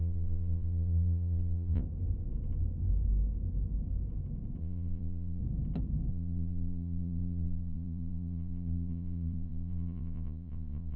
Sound study of remaining building of "Blagodat" manor owned by parents of Russian-German-Swiss Expressionist painter Marianne von Werefkin (Mariánna Vladímirovna Verëvkina). This manor is the place where she began to paint in her young age.
Recorded with different techniques: omni, contact, geophone.